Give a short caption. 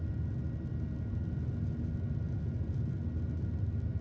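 Jet airliner's engines heard from inside the cabin, in a seat over the wing, at climb power shortly after takeoff: a steady, loud low rumble with faint steady whining tones above it.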